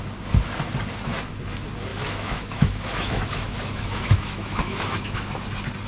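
Fabric of a winter suit rustling, with three soft low thumps, as a man pulls boots on over the suit legs. A faint steady hum runs underneath.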